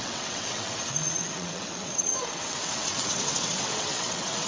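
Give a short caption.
City street traffic.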